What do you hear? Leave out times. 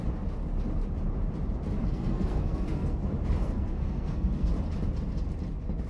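Inside an ADL Enviro400H MMC hybrid bus on the move.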